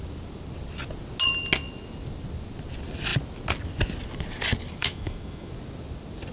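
A single short bell-like ding about a second in, the loudest sound. Then come several soft clicks and swishes of Pokémon trading cards being slid and flipped by hand.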